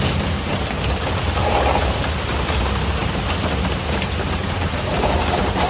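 Heavy rain falling steadily on a wet path and lawn, an even hiss with scattered sharp drop hits.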